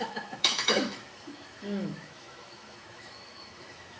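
Brief talk and laughter, a clink of a table knife against a plate, and a short hummed "mm", then quiet room tone.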